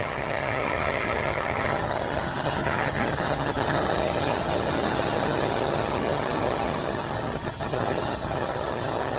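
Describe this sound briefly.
Handheld cartridge gas blowtorch burning with a steady hiss, its flame held on the collar of a van's front lower suspension arm to heat it and free a seized ball joint from a wedged-in ball joint splitter.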